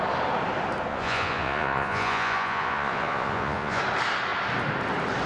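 Ice hockey rink during play: a steady din of the arena with several short hissing scrapes.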